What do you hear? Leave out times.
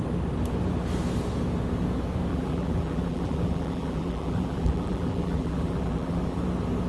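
Steady engine drone with a low hum under an even rushing noise, from fire apparatus running its pump during firefighting.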